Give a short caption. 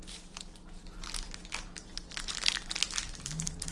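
Foil wrapper of a Magic.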